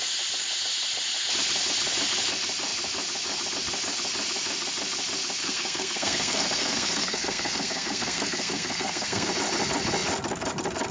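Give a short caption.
4-inch scale Burrell steam traction engine running in steam, with rapid, even exhaust beats and a steady hiss of steam from the safety valves blowing off.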